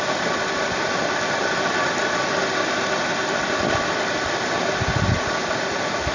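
Water heating toward the boil in a covered pot over a soda-can groove stove burning methanol fuel: a steady hiss and rumble of bubbles forming on the bottom of the pan, described as quite loud. A few low thumps come about four and a half seconds in.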